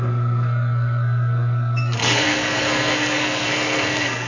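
Reliable MSK1245B compound-feed walking foot sewing machine running its integrated bobbin winder: a steady motor hum, with a louder, busier mechanical whir starting about two seconds in and lasting about two seconds before the hum settles back.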